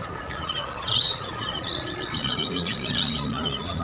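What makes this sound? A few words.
bird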